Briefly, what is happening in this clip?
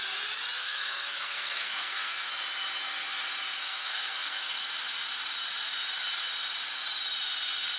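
Cordless drill spinning a Mothers PowerBall foam polishing ball against a plastic headlight lens at high speed, polishing the hazed lens with compound.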